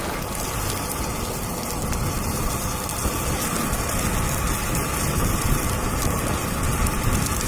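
Croutons and a salmon fillet sizzling steadily in oil and butter in a frying pan on a gas camp stove, with wind rumbling on the microphone.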